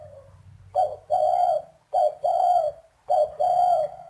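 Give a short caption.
Spotted dove cooing.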